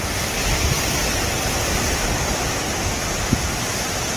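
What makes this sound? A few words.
wind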